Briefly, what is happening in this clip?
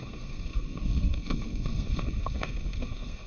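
Steady low rumble of wind and water around a small boat at sea, with a few sharp clicks.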